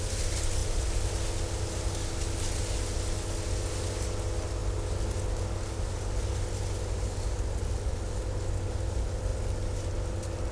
Utena, Lithuania - reeds and motor
whispers amongst the reeds and the distant roar of motor
19 November, 15:15